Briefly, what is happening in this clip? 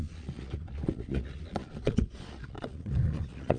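Irregular light clicks and knocks of hands working a car's floor-mounted accelerator pedal loose in the footwell.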